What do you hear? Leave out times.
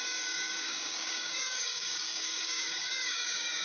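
Mini 4-channel electric RC helicopter flying, its small electric motors and rotor blades making a high-pitched whine. The pitch rises and falls repeatedly as it hovers and moves.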